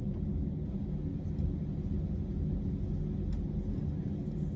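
Airbus A320-232 passenger cabin noise while taxiing: a steady low rumble from its IAE V2500 engines at idle thrust and the airframe rolling along the taxiway.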